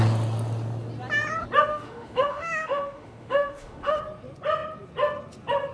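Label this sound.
dog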